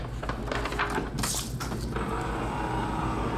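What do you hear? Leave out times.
Paper rustling and handling clicks as a sheet is laid on the scanner glass of an HP Envy 5540 all-in-one printer.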